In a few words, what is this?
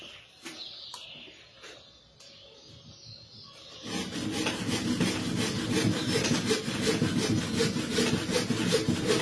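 handsaw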